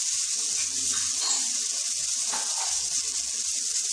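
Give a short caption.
Chopped vegetables, freshly added green beans among them, sizzling in hot oil in a nonstick kadai: a steady high hiss.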